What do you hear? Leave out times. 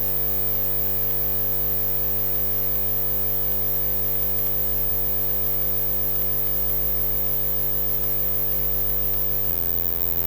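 Steady electrical hum made of several constant tones over a faint hiss, unchanging throughout.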